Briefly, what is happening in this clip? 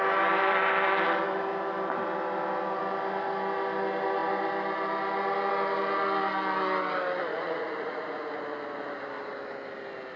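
Ideafly MARS 350 quadcopter's motors and propellers whining steadily as it descends and lands itself under return-to-home.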